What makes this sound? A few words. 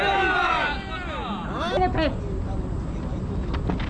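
catcher's mitt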